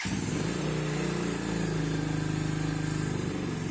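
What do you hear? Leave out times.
Honda Strada 200 single-cylinder four-stroke engine (196 cc) in a Honda CG Today motorcycle being started.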